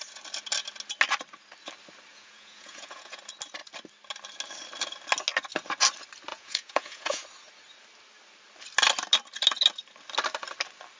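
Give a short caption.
Small hand tools clicking, tapping and scraping on the metal case and aluminium cover plate of an aircraft navigation receiver as screws and parts are fitted back together: irregular sharp metallic clicks and scratches with short pauses between them.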